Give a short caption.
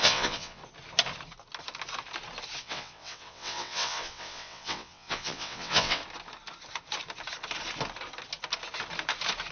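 Irregular clicks, knocks and rustling as hands work through zip-tied wiring and plastic parts behind a car dashboard during its removal.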